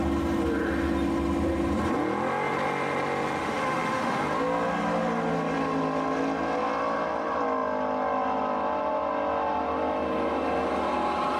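V8 engines of a Ford Mustang GT and a Chevrolet Camaro ZL1 held at raised revs at the drag-strip start line, the pitch dropping once and then climbing in steps. The revs rise near the end as the launch approaches.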